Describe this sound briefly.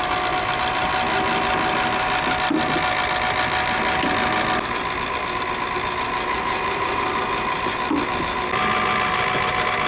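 Electric-driven working model of a Watt beam steam engine running: a steady mechanical whine from its motor and gear train, with a few sharp clicks from the moving linkage.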